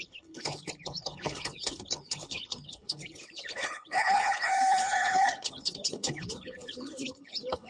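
Grey francolin chicks peeping and chirping in quick, overlapping short calls as they scuffle. About halfway through, one louder, steady call is held for about a second and a half.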